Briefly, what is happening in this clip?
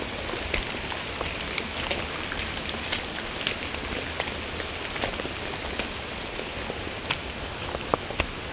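Steady rain falling, an even hiss with irregular sharp drips and taps scattered through it.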